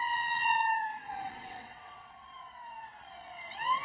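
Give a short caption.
Emergency vehicle siren wailing.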